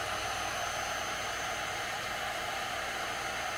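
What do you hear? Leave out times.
Electric heat gun running steadily, a constant rush of blown hot air from its fan with a faint steady whine, heating a heat-shrink solder connector.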